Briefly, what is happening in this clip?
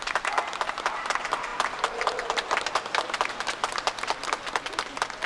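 Crowd applauding.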